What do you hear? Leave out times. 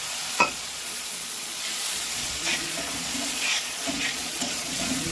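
Grated ginger and garlic sizzling in hot mustard oil in a kadhai just after a splash of water, while a slotted steel spoon stirs and scrapes the pan.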